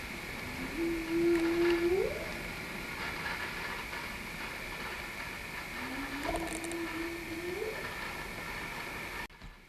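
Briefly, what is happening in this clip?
Night insect chorus, a steady high chirring.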